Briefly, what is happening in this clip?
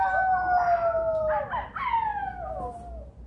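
Children howling in imitation of animals: a long held howl that slowly falls in pitch.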